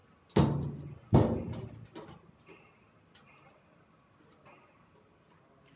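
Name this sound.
metal drawer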